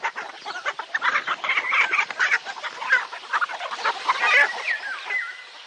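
A flock of birds calling all at once, a dense run of overlapping short chirps and clucks with a few sliding calls near the end.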